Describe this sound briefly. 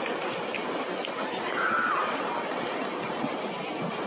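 Steady high-pitched drone of insects.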